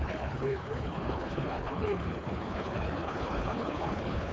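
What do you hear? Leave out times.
Steady, loud road and wind noise of a ride through a road tunnel among cars and motorbikes, with no sudden events.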